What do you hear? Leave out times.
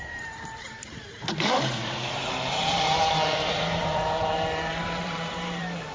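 Pro Boat Sonic Wake radio-controlled boat's brushless electric motor whining at speed over the water. Its pitch rises and falls as the throttle is worked.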